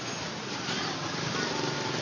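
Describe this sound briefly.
A small motor running steadily amid street noise.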